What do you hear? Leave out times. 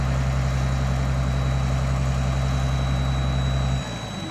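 Case IH Steiger 9330 four-wheel-drive tractor's diesel engine running steadily as it pulls a hay merger.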